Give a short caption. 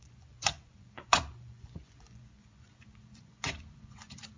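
Sticky homemade glue-and-salt slime being poked, pulled and squeezed by hand: a string of sharp wet clicks and pops.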